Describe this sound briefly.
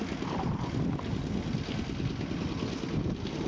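Wind buffeting the microphone: a steady, fluctuating low rumble.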